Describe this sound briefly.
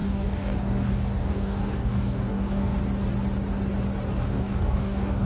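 Steady drone of a ship's engine-room machinery.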